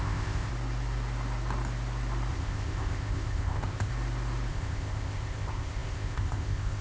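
Steady low hum and hiss of background noise, with a few faint computer mouse clicks spread through it.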